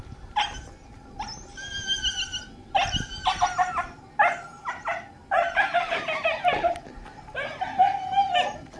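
A dog whimpering and yelping in a run of short, high calls with brief pauses between them.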